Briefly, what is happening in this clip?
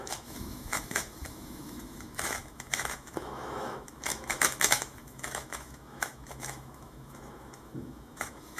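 Qiyi Valk3 Elite M magnetic 3x3 speed cube being solved by hand, its tensions loosened a quarter turn: irregular runs of quick plastic clicks and clacks as the layers are turned, with short pauses between them.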